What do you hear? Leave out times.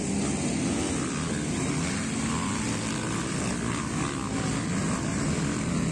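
Several motocross dirt bikes racing on a dirt track, engines revving up and down repeatedly as they pass and take a jump.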